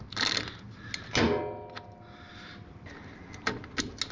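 Socket wrench being worked onto a motorcycle transmission drain plug: one sharp metallic clank about one and a half seconds in that rings briefly, then a run of quick clicks near the end.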